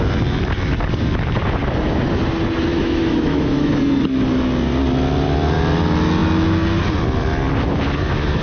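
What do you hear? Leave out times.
Motorcycle engine running under way, its pitch rising and falling repeatedly as the revs change.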